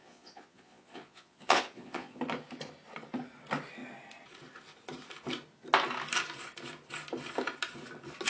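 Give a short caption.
Screwdriver work taking small screws out of an antique amplifier's wooden cabinet to free the tube sockets: scattered light metal clicks and taps, with a few sharp knocks.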